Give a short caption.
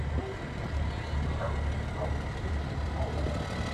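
Large diesel truck engine idling with a steady low rumble, with faint voices of people in the background.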